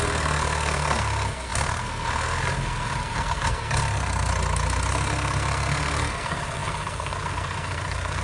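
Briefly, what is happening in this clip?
Ford farm tractor's engine running steadily under load as it pushes brush with a front blade.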